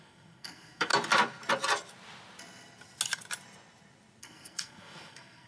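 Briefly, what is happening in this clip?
Close-up barbering sounds.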